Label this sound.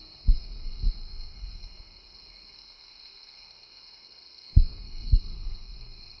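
heartbeat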